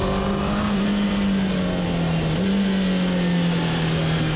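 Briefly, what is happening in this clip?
2002 Suzuki GSX-R1000's inline-four engine running under load while riding, its note climbing as the throttle opens and easing off into corners, again and again. Several times the pitch drops suddenly at an upshift. A steady rush of wind and road noise runs under it.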